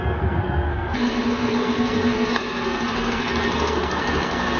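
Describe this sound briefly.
KitchenAid Artisan stand mixer running steadily with a motor whine as it mashes cooked potatoes.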